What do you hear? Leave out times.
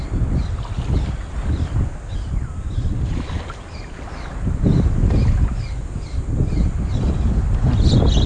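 Wind buffeting the microphone, the loudest sound.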